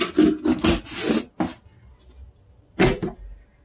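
A quick run of plastic clicks and taps as a supplement powder tub, its lid and scoop are handled, then one knock about three seconds in.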